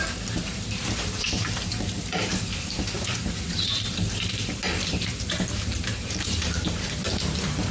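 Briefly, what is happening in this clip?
Shami tikki patties shallow-frying in oil in a flat iron pan: a steady sizzle with frequent sharp crackling pops, and a metal slotted spatula scraping and clinking against the pan as the patties are pushed and turned.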